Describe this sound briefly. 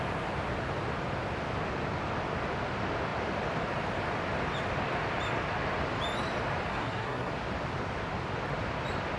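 Senpiro Falls, a waterfall pouring down a granite cliff: a steady rush of falling water, with a few faint bird chirps now and then.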